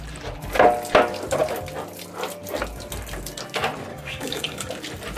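Groundwater running and splashing into the pipe through a leaking joint, with two sharp knocks about half a second in and a few softer clicks later.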